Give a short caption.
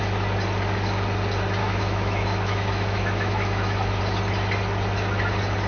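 Aquarium filter running: a steady low hum with water trickling and light dripping over it.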